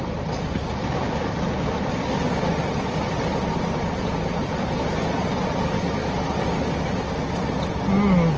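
Heavy rain falling on a car's roof and windows, heard from inside the cabin as a steady, even patter. A brief low hum of a voice comes near the end.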